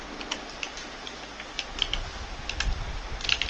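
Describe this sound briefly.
Typing on a computer keyboard: irregular single keystrokes and short quick runs of clicks.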